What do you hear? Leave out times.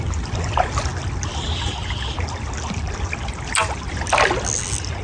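River water trickling and running steadily, with three short, sharp sounds.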